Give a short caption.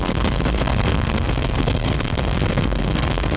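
Loud steady din inside a CH-46E Sea Knight tandem-rotor helicopter in flight: turbine engines and rotors, with a faint steady high whine.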